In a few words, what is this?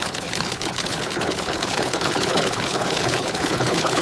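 hail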